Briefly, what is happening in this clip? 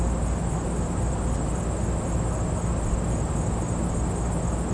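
A chorus of crickets trilling steadily: a high, finely pulsing shrill that never lets up, with a faint low hum underneath.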